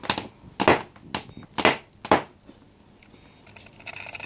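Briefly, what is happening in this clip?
An unplugged power cord slapped against a hardwood floor.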